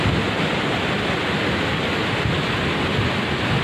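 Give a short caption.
Muddy flash-flood water rushing across the ground, a loud, steady rush with no breaks.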